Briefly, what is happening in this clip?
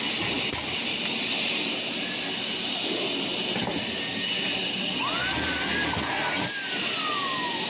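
Cordless drill working on light-gauge steel framing.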